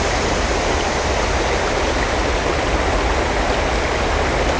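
Creek water running steadily over rocks, an even rushing.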